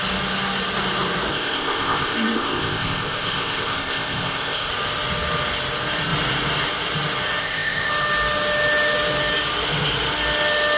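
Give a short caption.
Multi-spindle CNC router cutting a wooden panel: a steady spindle and cutting noise.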